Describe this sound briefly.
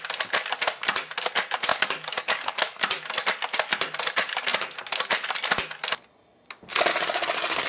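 Motorized foam-dart machine gun firing rapidly, darts clacking against a glass tank.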